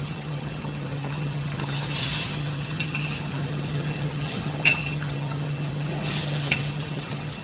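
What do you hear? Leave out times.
Chicken curry sauce boiling and bubbling in a wok while a metal spatula stirs it.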